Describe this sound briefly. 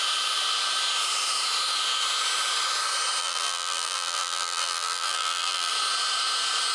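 Electric heat gun running steadily, a blowing rush with a high fan whine, shrinking heat-shrink tubing over a soldered wire joint.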